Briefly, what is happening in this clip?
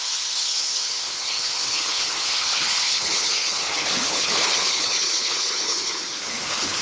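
Somerset & Dorset 7F 2-8-0 steam locomotive pulling away with its cylinder drain cocks open, a loud, steady hiss of steam.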